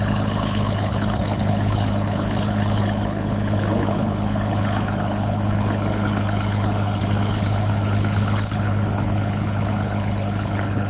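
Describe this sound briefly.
Light-aircraft piston engine and propeller running at low power on the ground as a Cessna taxis, a steady low drone.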